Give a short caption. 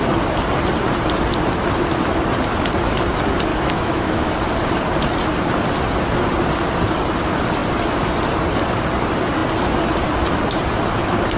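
Steady rain sound with many scattered drops ticking, the masking track of a subliminal recording.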